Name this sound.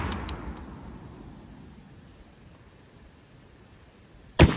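revolver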